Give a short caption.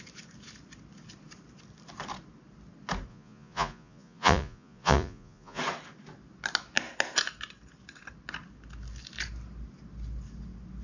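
Hands working clear slime: a run of sharp, separate pops and clicks.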